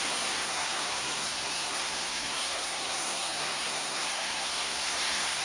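Steady rushing, hissing water noise from a large aquarium's air bubblers and water circulation.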